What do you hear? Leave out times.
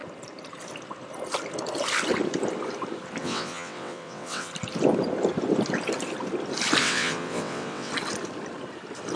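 Small waves lapping and splashing against a kayak hull, coming in irregular swells of splashy water noise.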